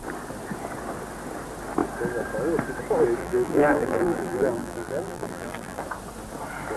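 Indistinct voices talking in short scattered bursts, too unclear for words to be made out, over a steady hiss.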